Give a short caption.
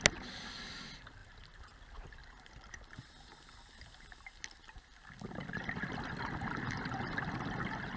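Scuba diver's regulator breathing heard underwater: three long bursts of exhaled bubbles.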